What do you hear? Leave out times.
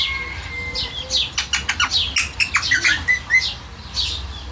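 Pet parrot chirping and chattering in many short, sharp chirps and quick trills, with a brief lower warbling call late on.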